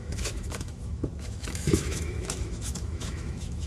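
Paper and a plastic stencil being handled on a craft table: faint rustling with a few light taps and clicks.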